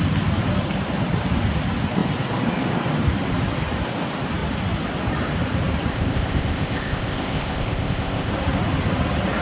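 Steady high-pitched drone of an insect chorus, with a low rumble of outdoor background noise underneath; the sound cuts out for a moment near the end.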